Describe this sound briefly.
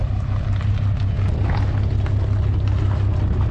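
Steady low engine rumble with rougher, noisy wind and mechanical sound over it.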